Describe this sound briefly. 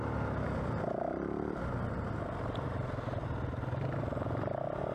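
Yamaha WR450F's single-cylinder four-stroke engine running while the bike is ridden.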